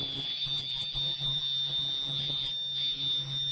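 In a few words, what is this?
machine buzzer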